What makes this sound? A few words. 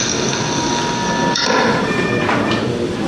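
sound effect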